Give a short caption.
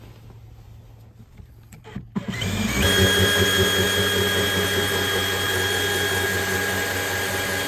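Cordless drill with a right-angle adapter turning a scissor jack's screw.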